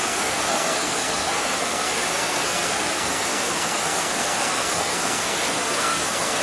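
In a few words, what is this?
train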